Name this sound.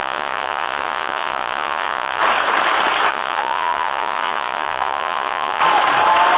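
applause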